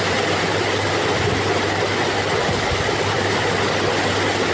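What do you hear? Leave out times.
Steady background noise with a constant low hum, unchanging throughout.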